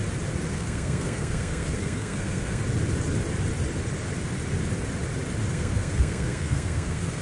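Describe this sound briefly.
Heavy rain falling steadily, with long low rolls of thunder that swell and fade several times.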